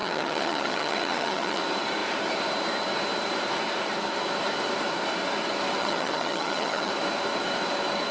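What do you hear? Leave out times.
Industrial production-line machinery running steadily: a loud, constant noise with several thin whining tones held on top, the highest a high-pitched whine.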